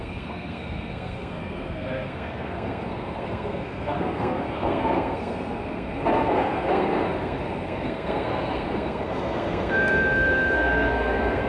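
Interior running noise of an Alstom Metropolis C830 metro train on Singapore's Circle Line, wheels rumbling on the track as it runs through the tunnel. The noise swells about four seconds in and a steady high tone joins near the end.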